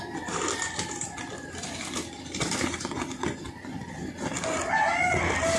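Cardboard box of a home WiFi kit being opened by hand: faint rustling and crinkling of the packaging with light taps and clicks, and a brief wavering tone near the end.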